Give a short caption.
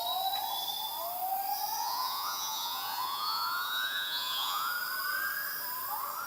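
Recording of a hybrid gibbon, a cross of the Bornean white-bearded gibbon and Müller's gibbon, singing its call, faint and distant.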